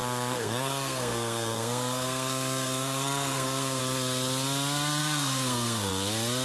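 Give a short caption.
Small New Paxton chainsaw cutting into a jengkol tree trunk near its base.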